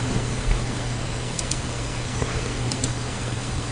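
A few faint clicks of a computer mouse, a pair about halfway through and more near the end, over a low steady hum.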